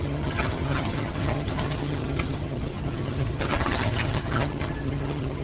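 Stiff leaves of a bird's nest fern rustling and scraping as the plant is handled and pushed into place, with a cluster of rustles about three and a half seconds in. A bird coos in the background over a steady low hum.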